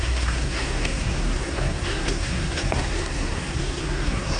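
Besan-coated bread slices shallow-frying in oil in a pan: a faint, steady sizzle with scattered small pops.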